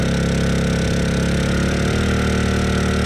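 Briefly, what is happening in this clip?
Honda EU2200i inverter generator's single-cylinder engine, converted to run on propane, running steadily under a heavy load of about 1,950 watts, near its 2,200-watt peak.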